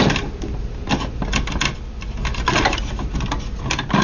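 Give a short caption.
A bare network-switch circuit board being pulled from a stack and handled.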